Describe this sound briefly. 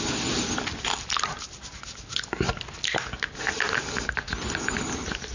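Close-miked wet mouth sounds of licking and sucking a hard candy cane, a dense run of smacks and sticky clicks.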